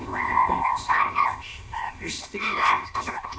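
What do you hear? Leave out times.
Shih Tzu puppies whining, a handful of short high-pitched whines and yips coming and going, quiet overall.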